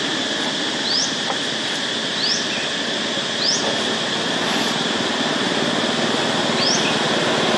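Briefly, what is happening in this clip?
Outdoor ambience: a steady high insect drone.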